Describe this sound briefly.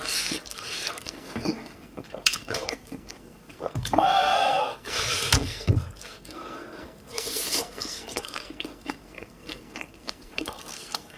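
Close-miked eating sounds: spicy beef-rib soup and noodles taken from a spoon, and grilled chicken-and-green-onion skewer meat bitten and chewed, with many small wet mouth clicks.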